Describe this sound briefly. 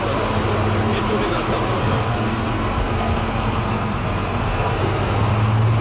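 Mercedes-Benz city bus running in a factory hall.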